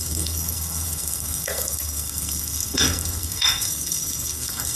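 Green cardamom pods frying in melted butter and olive oil, a quiet steady sizzle. Two sharp clicks come about three seconds in, half a second apart.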